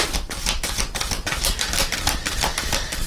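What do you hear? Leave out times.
Tarot cards being shuffled by hand, the cards slapping against each other in a rapid, irregular run of clicks.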